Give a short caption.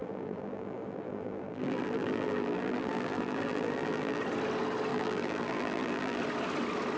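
Boat engines running.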